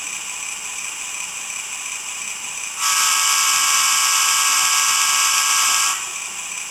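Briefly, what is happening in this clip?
Digitrax sound decoder playing a GE U33C diesel prime mover sound file through a tiny speaker in an N scale locomotive's fuel tank: a steady idle, high-pitched with almost no low end.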